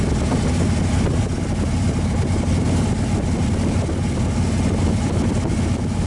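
Vehicle engine running at a steady cruise, with a constant rush of wind and road noise, heard from aboard the moving vehicle.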